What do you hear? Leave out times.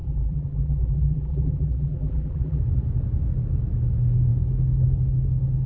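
Interior noise of a car being driven on a wet road.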